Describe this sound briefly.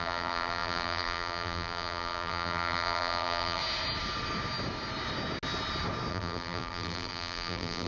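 Delta Airbus A330 jet engines running steadily as the airliner taxis past: a continuous whine with several steady high tones over a low rumble.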